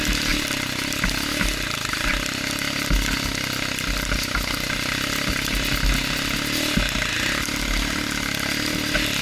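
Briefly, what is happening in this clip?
Honda CRF230 dirt bike's single-cylinder four-stroke engine running while riding along a rough trail, the revs rising and falling, with frequent knocks and rattles from the bike over the bumps.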